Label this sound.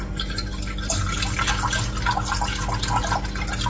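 pouring liquid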